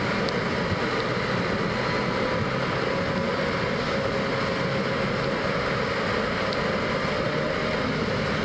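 Car engine and road noise inside the moving car, picked up by the dashcam. It is a steady rush with a constant whine that drifts only slightly in pitch.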